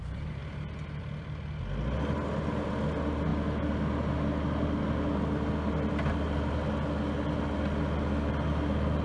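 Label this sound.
track loader engine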